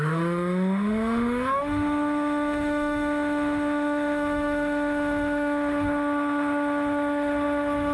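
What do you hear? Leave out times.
Electric motor and pusher propeller of a HobbyKing Bixler RC glider, heard from on board the plane.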